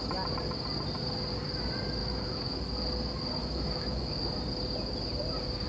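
Insects trilling in a steady high chorus over a low rumble, with a faint ticking that dies away just after the start.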